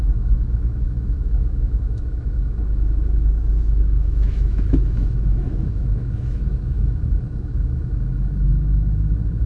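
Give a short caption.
A car driving on city streets: a steady low rumble of road and engine noise.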